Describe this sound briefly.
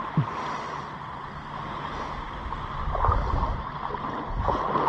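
Small harbour waves lapping at the shoreline, with uneven low wind rumble on the microphone.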